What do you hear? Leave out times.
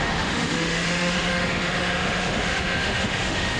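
Old IAME two-stroke kart engine running on track, heard from on board.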